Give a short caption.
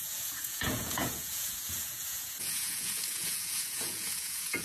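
Chicken and vegetable stir-fry sizzling in a nonstick wok as it is stirred and tossed with a silicone spatula, with occasional knocks and scrapes of the spatula against the pan.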